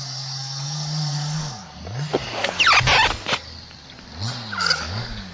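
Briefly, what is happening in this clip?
Small winter ice-fishing reel's drag slipping as a fish pulls line.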